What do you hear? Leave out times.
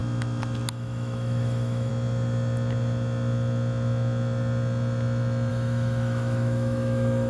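1996 American Standard heat pump outdoor unit running in its defrost cycle.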